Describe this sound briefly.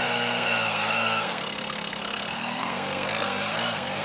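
One-man gas-powered earth auger running under load as it bores a post hole in soil, its engine speed rising and sagging as it works.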